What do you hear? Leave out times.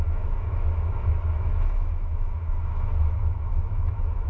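Steady low rumble of a Lancia Y hatchback's engine and tyres, heard from inside the cabin as the car laps a race circuit.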